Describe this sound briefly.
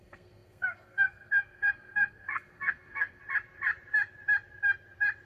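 Turkey calling.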